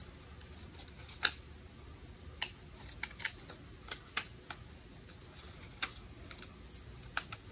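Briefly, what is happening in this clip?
Small scissors snipping through paper in faint, irregular snips.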